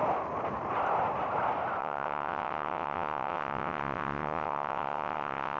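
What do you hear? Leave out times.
Steady rushing noise of wind and a moving vehicle travelling along a dirt track, with no distinct engine tone.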